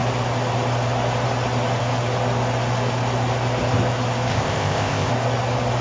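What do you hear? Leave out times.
Steady low hum over an even hiss, a fan or motor running.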